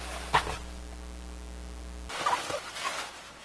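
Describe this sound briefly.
Rustling and crinkling of a fleece electric blanket and its power cord being unpacked and handled.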